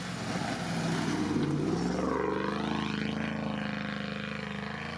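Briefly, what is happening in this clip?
Range Rover's V8 engine revving hard under load as it climbs through deep snow with its wheels spinning.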